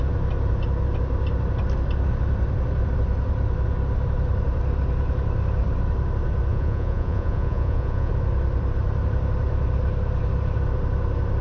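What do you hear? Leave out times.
Volvo semi truck's diesel engine and drivetrain running at a steady drone, heard from the cab, with a deep rumble under a few steady tones.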